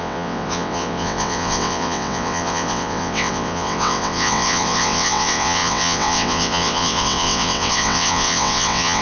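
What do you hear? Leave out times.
Wire balloon whisk beating an egg-yolk mixture in a glass bowl, its wires clicking rapidly against the glass.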